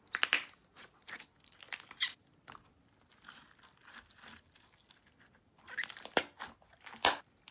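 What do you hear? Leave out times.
Clear slime packed with soft cubes being squeezed, twisted and pressed by hand, making crunchy, crackling pops in short clusters with quiet gaps between.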